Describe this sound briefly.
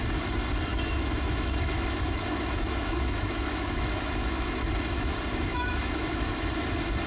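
Steady background hum: constant noise with several steady tones from a running machine, unchanging throughout.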